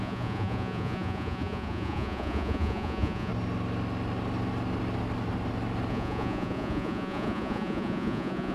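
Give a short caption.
Daytona Coupe race car's V8, heard from inside the cockpit at racing speed, with revs rising and falling several times: falling as the car slows for a corner, climbing hard out of it and onto the straight, falling again.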